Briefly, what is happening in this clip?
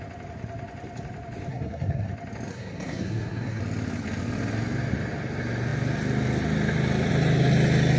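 Landmaster LM650 UTV's 653 cc engine idling.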